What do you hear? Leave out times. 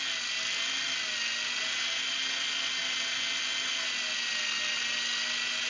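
Electric drill running continuously as its bit grinds into a glass bottle: a steady motor whine whose pitch shifts a few times.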